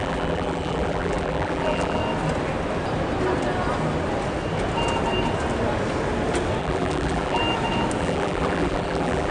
Sound of the machines that check the tickets, the international train to Düsseldorf is announced, walk to the platform, the train arrives. Test how the sound changed after seven years and a new station hall.
Recorded with DR-44WL.